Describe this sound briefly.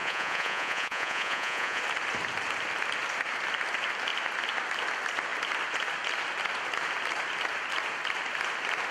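Large audience applauding steadily.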